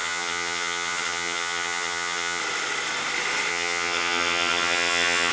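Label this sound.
car engine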